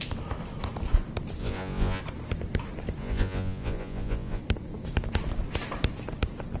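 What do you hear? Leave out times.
Pen stylus tapping and scratching on a tablet screen during handwriting: a fast, irregular run of small clicks.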